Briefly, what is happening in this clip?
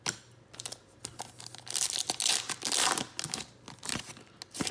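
Foil wrapper of a Donruss Optic basketball card pack being torn open and crinkled by hand.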